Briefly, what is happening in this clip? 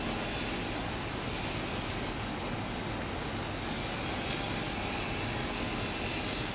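Steady background drone of brewery machinery, even in level throughout.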